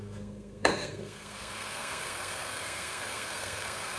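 A sharp click about a second in, then a handheld blowtorch burning with a steady hiss as its flame heats a seized tie rod end to free it.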